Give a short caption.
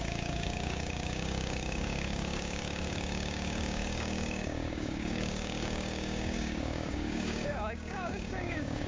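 A Phatmoto Rover motorized bicycle's 79cc four-stroke engine runs under load while being ridden, its pitch rising and falling with the throttle.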